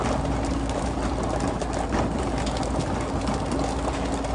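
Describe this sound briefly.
Pole-and-line tuna fishing from a boat: a steady hiss of rushing water and spray over a constant low machinery hum, broken by many sharp knocks and slaps as tuna are flicked aboard and hit the deck.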